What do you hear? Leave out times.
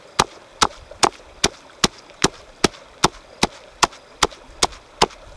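Stone pestle pounding herbs and chillies in a stone mortar.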